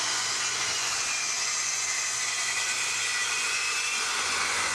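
Handheld circular saw running steadily as it cuts through a sheet of plywood, pushed along a guide rail.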